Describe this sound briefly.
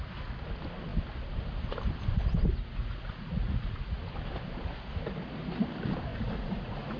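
Wind buffeting the microphone over water lapping against a fishing boat's hull.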